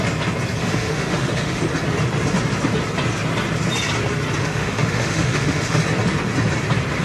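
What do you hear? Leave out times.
Freight train of tank cars rolling past, a steady rumble with the clickety-clack of wheels over rail joints, heard from inside a parked vehicle.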